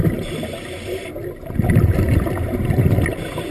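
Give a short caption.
Scuba diver's regulator breathing heard underwater.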